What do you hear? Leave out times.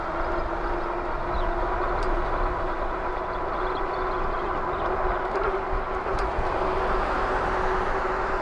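Lectric e-bike under way: wind rushing over the chest-mounted camera's microphone and tyre noise, with a steady whine from the rear hub motor holding one pitch at a constant speed.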